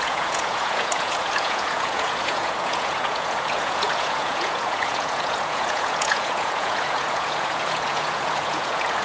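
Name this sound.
stream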